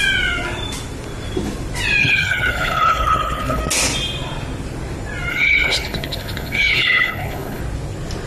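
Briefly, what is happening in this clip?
A cat meowing repeatedly: about six separate meows, mostly falling in pitch.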